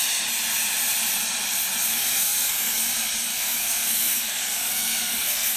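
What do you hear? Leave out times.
Cuban sugar-mill steam locomotive running close by with a heavy low rumble.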